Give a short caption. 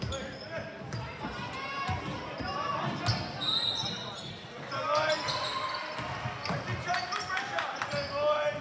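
A basketball being dribbled on a hardwood gym floor, thudding repeatedly with the hall's echo, under indistinct voices of players and spectators calling out during play.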